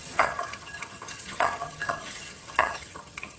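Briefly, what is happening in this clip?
Cutlery and small dishes clinking against ceramic bowls. First come a few sharp clinks.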